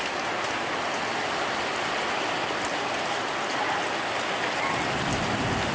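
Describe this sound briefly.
Steady heavy rain hissing, with scattered drops ticking close by, during a gusty storm.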